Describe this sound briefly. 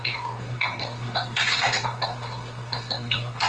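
Light, irregular clicks and taps of small objects being handled on a desk, some sharper than others, over a steady low electrical hum.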